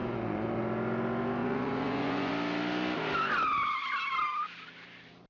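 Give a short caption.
Car engine revving.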